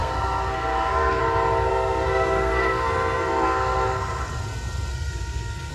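Amtrak P42 locomotive's Nathan K5LA five-chime air horn sounding one long chord, which cuts off about four seconds in, over the low rumble of the passing train.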